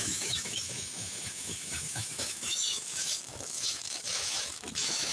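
Open freight wagons of a long freight train rolling past close by: a steady hiss and rumble of steel wheels on the rails, with repeated knocks from the wheels and wagons throughout.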